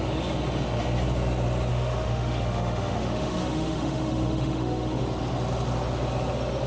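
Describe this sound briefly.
Vermeer tracked mini skid steer's engine running steadily while the machine moves logs with its grapple and drives across the yard. A few light clicks or knocks come through over the engine.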